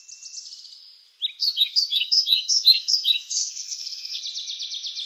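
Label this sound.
songbird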